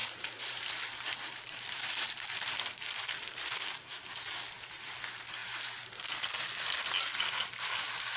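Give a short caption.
Speedball rubber paint brayer rolled back and forth over paint-covered bubble wrap: a string of crinkling, crackling plastic strokes as the roller inks the bubbles.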